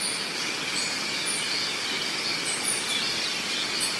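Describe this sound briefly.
Steady chorus of insects, a continuous high buzz on two pitches.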